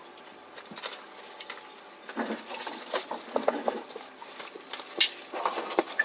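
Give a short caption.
Someone handling cloth on a wire rack close to the microphone: rustling with many light clicks and knocks.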